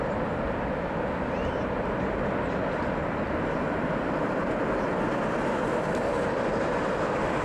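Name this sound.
jet engine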